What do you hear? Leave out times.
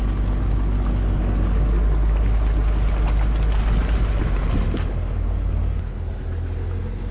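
Farm tractor engine running steadily while it drives a manure spreader that flings sawdust bedding out onto the concrete, with a deep, continuous rumble.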